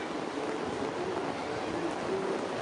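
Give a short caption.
Steady rain falling on tree foliage, an even hiss with no distinct drops or events.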